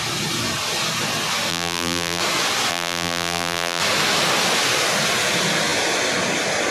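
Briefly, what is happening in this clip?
Floodwater churning and splashing as vehicles drive through a waterlogged street, with engine hum underneath.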